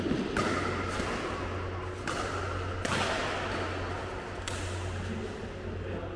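Badminton rackets striking a shuttlecock in a doubles rally: about four sharp hits at uneven intervals, each with a short echo off the hall walls, over a steady low hum.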